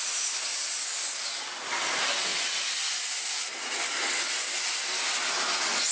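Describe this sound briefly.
East Broad Top steam locomotive No. 15, a Baldwin 2-8-2, venting steam low down around its running gear with a loud, steady hiss. The hiss breaks off briefly several times and comes back.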